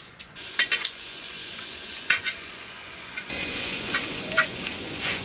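A spatula scraping and knocking in a hot pan as rice is stir-fried in leftover spicy webfoot-octopus sauce. A steady sizzle sets in about three seconds in.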